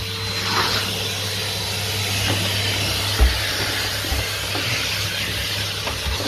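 Numatic Henry XL NVR370-11 tub vacuum cleaner running steadily with a constant hum and rushing airflow as its nozzle works a carpeted stair. A few light knocks come through, one sharper about three and a half seconds in.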